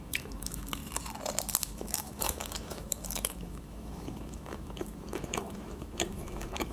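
Close-miked chewing and crunching of a mouthful of homemade taco, with many small sharp mouth clicks throughout.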